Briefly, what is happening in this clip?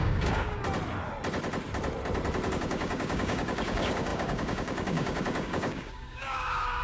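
Film gunfire.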